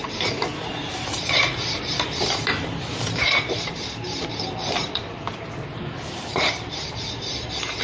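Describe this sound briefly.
Wooden rolling pin rolling out a stuffed puran poli on a glass plate, rubbing and rasping across the floured dough. Several sharp knocks are scattered through it.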